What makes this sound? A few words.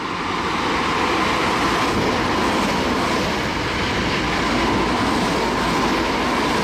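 train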